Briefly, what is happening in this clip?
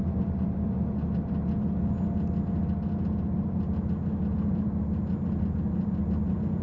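Interior noise of a diesel multiple-unit express train running at speed: a steady rumble from the engine and the wheels on the rails.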